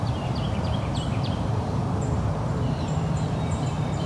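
Small birds chirping in the background: a quick run of short falling chirps in the first second or so, then fainter thin repeated notes. Under them runs a steady low rumble of outdoor background noise.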